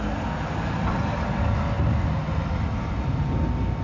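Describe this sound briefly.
Heavy diesel engines of a Claas Torion wheel loader and a Fendt tractor running while working.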